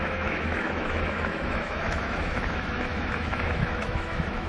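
Steady rush of ride noise from a mountain bike climbing a dirt road, its tyres rolling on the loose surface.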